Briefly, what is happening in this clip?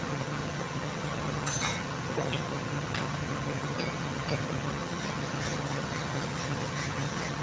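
Clinks of a glass soy sauce bottle being handled and capped.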